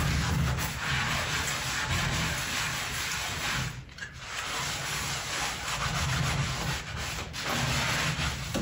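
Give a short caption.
Scouring sponge scrubbing a soapy electric stove top and its solid hotplates.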